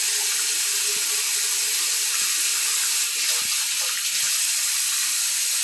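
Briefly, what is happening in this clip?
Bathroom sink tap running steadily into the basin, an even hiss.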